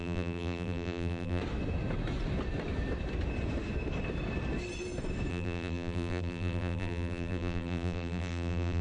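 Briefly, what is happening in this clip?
Freight train cars (CSX gondolas and hoppers) rolling past on a curving track: a steady heavy rumble of wheels on rail with a thin, steady high-pitched squeal of wheel flanges on the curve, and occasional clacks as wheels cross rail joints.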